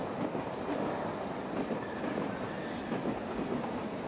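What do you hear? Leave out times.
Rail tank wagons of an oil train rolling past with a steady wheel clatter on the rails.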